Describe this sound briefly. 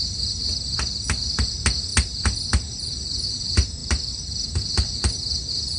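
Crickets chirring steadily.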